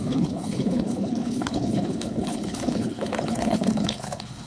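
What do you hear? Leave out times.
Water running and splashing into a tub of water, mixed with the rumbling rush of many large balls rolling down a perforated board and scattered small clicks.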